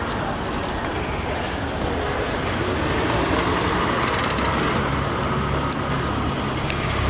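Steady street traffic noise, with a vehicle engine's low hum growing louder in the second half.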